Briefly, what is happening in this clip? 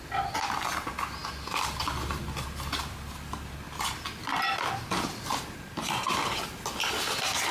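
Small zinc-alloy pin badge and its packaging being handled.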